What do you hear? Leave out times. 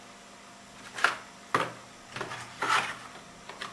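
Small stone and shard-like pieces being picked up and set down in a foam-lined aluminium case.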